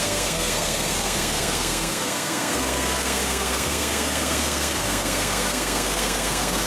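Steady rushing of a large waterfall, falling water plunging down a high rock face: a loud, even, unbroken hiss.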